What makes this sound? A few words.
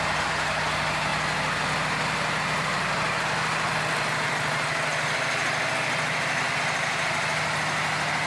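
motorcycle engine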